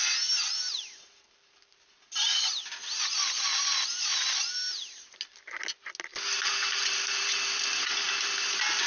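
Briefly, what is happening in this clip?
An angle grinder runs briefly with a wavering whine.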